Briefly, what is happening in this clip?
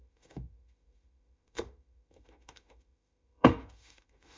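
A deck of round cards being handled and shuffled, with sharp taps and clicks of the cards against a tabletop.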